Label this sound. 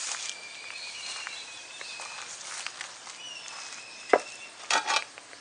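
footsteps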